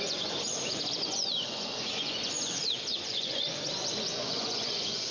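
Many caged show canaries singing at once, a dense chorus of trills and quick falling whistles, over a steady murmur of voices in a crowded hall.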